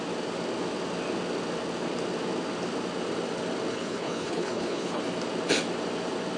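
Steady mechanical hum like a fan or air conditioner running, with one short sharp click about five and a half seconds in.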